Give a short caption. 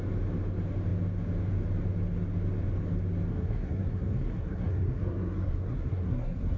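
Car driving at motorway speed, heard from inside the cabin: a steady low drone of engine and tyre noise.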